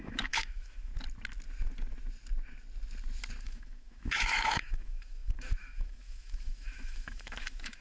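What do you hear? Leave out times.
Dry grass stalks rustling and crackling as they brush and scrape against a body-worn camera pushing through them, with a steady low handling rumble.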